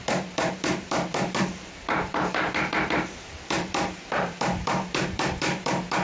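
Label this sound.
hammer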